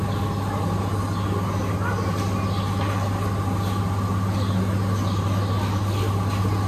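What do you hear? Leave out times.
Steady low electrical machinery hum with two fainter steady tones above it, unchanging throughout, over a faint indistinct background of store activity.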